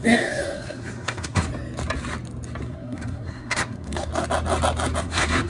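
Kitchen knife sawing back and forth through a durian's thick, spiky husk: a run of short rasping scrapes that comes faster and denser in the second half.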